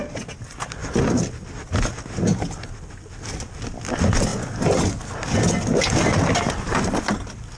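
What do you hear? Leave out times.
Scattered quiet knocks and scuffs.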